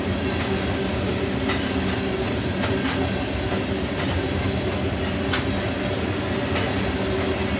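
Loaded ethanol tank cars of a freight train rolling past, with a steady rumble of steel wheels on rail and irregular sharp clicks as the wheels pass over rail joints.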